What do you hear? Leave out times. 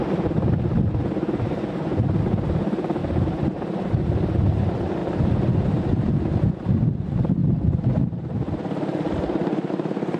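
UH-60 Black Hawk helicopter hovering during a cable hoist, its rotor beat and rotor wash buffeting the microphone with an uneven low rumble.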